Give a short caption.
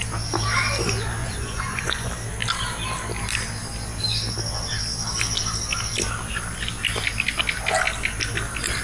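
People biting, chewing and sucking on frozen chocolate kulfi ice pops: scattered wet clicks and smacks.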